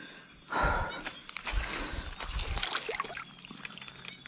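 Shallow water splashing and sloshing as a juvenile giant snakehead (toman) is lowered into it on a lip grip and released, starting with a burst of splashing about a second in, then smaller splashes and drips.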